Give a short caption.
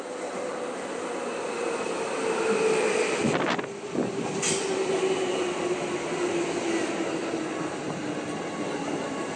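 A JR 211-series electric train pulls in alongside the platform. Its running noise builds as it nears, with a whine that falls steadily in pitch as it slows.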